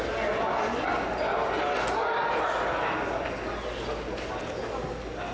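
Indistinct murmur of many people talking at once in a large chamber, no single voice standing out, dying down over the last few seconds.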